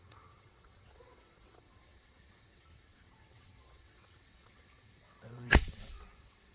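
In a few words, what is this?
air rifle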